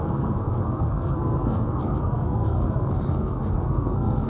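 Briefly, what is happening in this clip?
Steady road and tyre noise of a car being driven, heard from inside the cabin, with faint light ticks over it.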